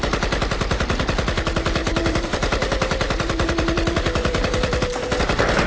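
Rapid, unbroken automatic gunfire, many shots a second, over sustained low notes of the film's score.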